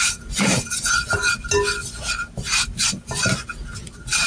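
Fingers rubbing and squeezing a flour, salt, oil and water mix against the inside of a mixing bowl, in short irregular strokes a few times a second, as the playdough is mixed by hand.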